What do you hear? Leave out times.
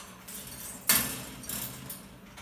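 Indian ringneck parakeet climbing the wire bars of its cage: scattered clicks, clinks and scrapes of beak and claws on the metal.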